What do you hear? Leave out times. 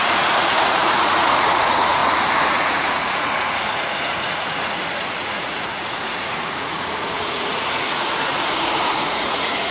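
A trolleybus and road traffic passing on a wet road.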